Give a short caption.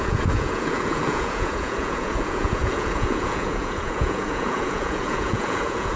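Steady rush of wind and water, with gusts of wind buffeting the microphone.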